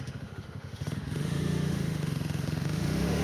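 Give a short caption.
Small engine of a miniature Massey Ferguson 385 tractor running under way, with a steady low firing beat.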